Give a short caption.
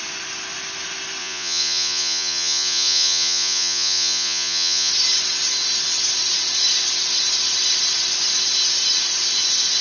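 Multi-blade circular ripping saw running with a steady hum.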